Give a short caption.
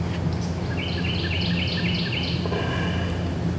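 Songbirds singing over steady outdoor background noise.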